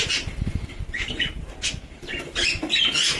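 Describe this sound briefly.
Budgerigars and cockatiels flapping their wings and chattering in irregular bursts.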